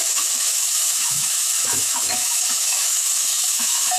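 Chopped onion, garlic and ginger sizzling in hot oil in a pressure cooker, the frying stage of a tadka, a steady hiss. A steel ladle stirs through it, making irregular scrapes and knocks against the pot.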